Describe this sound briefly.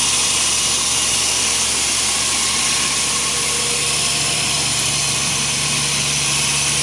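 FL Smithe AF automatic clasp envelope machine running at speed: a steady, loud mechanical rattle of its feeder, folding and conveyor mechanisms over a low hum.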